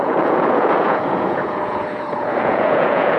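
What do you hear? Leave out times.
Freewing 90mm F-22's electric ducted fan running at full throttle on takeoff.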